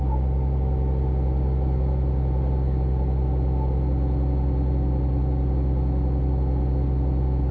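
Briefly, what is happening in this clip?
A wrecker's engine runs steadily under a high, steady whine while the hydraulic wheel-lift raises the back of the pickup. A few light clicks come through early on the deck.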